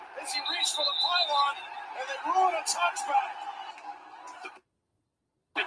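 Football broadcast audio with voices over a stadium background and a few sharp clicks, cutting out to dead silence for about a second near the end before the next clip's sound starts.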